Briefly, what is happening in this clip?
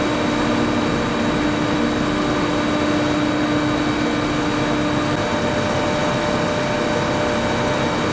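Potato handling machinery running steadily: the Brettmeister K6 potato transfer trailer's conveyors and air-separation blower.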